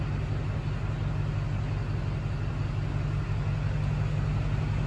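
Car engine idling, a steady low rumble that holds even throughout.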